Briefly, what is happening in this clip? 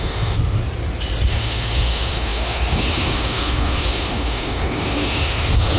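Aerosol spray-paint can hissing steadily as paint is sprayed in passes.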